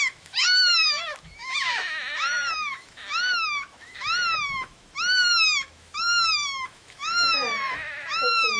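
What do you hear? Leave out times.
Newborn Yorkshire Terrier puppies crying.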